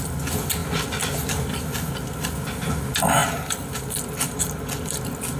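A person eating close to the microphone: soft chewing and many small mouth and chopstick clicks, with a short, louder breathy noise about three seconds in.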